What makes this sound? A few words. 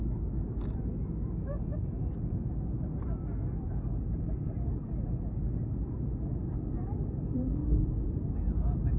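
airliner cabin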